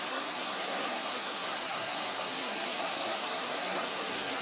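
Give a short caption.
A steady, even rushing noise that holds at one level throughout. No separate sound of the comb parting the hair stands out above it.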